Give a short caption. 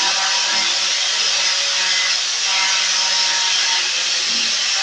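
Rough, repeated scraping or rubbing strokes, like a tool working a hard surface.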